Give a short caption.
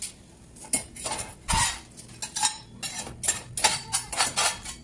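Metal slotted spatulas clinking and scraping against a round steel griddle and a tray as charred onions, scallions and chiles are lifted off: many sharp clinks in irregular runs.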